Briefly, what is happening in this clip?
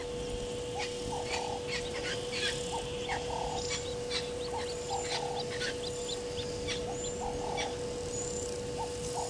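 Bush ambience of animal calls.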